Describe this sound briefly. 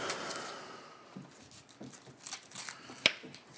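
Kitchen knife cutting up a watermelon on a cutting board, sawing through the rind with sharp knocks of the blade on the board now and then.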